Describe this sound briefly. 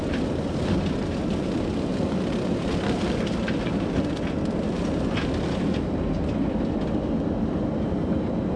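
Kubota SVL75-2 compact track loader running hard with a hydraulic Skidpro brush cutter: a loud, steady machine drone with frequent short cracks and snaps of brush being cut.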